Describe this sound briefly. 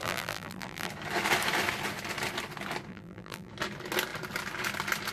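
Crinkling and rustling in bursts with some scraping, as shredded cheese is handled and spread onto a taco on a paper plate, over a steady low hum.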